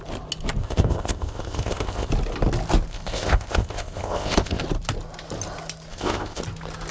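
Rotten timber of a wooden boat's beam shelf being pulled and broken apart by hand, with irregular cracking, splintering and crumbling. A steady low hum joins about two and a half seconds in.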